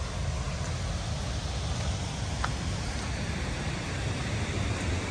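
Steady rush of high snowmelt runoff pouring through a dam's spillway, with a heavy low rumble underneath.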